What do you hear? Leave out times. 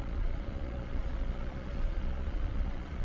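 Steady city road traffic running past.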